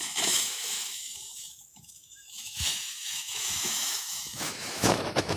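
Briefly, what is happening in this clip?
Dry finger millet (nachni) stalks rustling and crackling as they are cut and gathered by hand.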